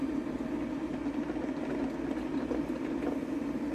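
A drip coffee maker brewing, with a steady, even noise throughout.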